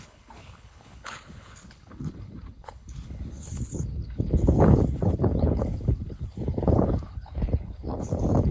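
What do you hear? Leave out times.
A young elephant calf suckling from a milk bottle.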